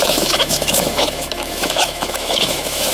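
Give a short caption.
Folding egg-crate closed-cell foam sleeping pad being unfolded and spread out on a snow floor: a continuous run of irregular rustling, crackling and scuffing.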